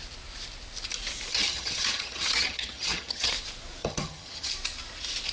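Paper envelope being torn open by hand and its paper contents rustled and pulled out: irregular sharp crinkles and rips.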